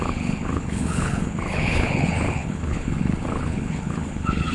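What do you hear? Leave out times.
Domestic cat purring while she gives birth, a faint, steady low purr.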